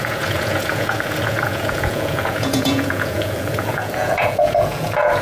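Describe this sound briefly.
Thin potato slices frying in hot beef tallow and ghee in a cast-iron pot, a steady sizzle.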